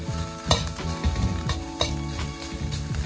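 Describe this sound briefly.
Shredded carrot and scrambled egg sizzling in a hot metal wok while a perforated metal spatula stirs and scrapes them, with sharp clacks of the spatula against the wok now and then.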